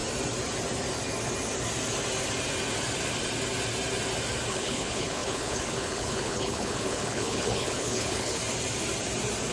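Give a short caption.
EVA spiral hose extrusion line running: a steady mechanical hum and hiss with a faint constant whine, the hiss swelling a few times.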